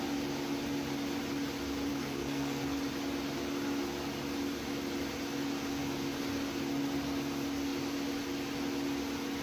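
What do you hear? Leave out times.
A small motor running steadily, giving an even low hum with no change in pitch or level.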